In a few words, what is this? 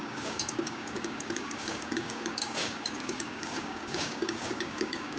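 spoon and glass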